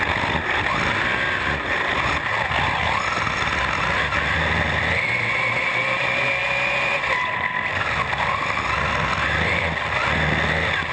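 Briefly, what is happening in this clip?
Onboard sound of an electric RC truck driving: the brushless motor's whine rising and falling with the throttle over drivetrain and tyre noise.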